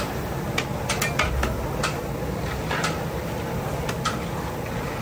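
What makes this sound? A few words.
utensils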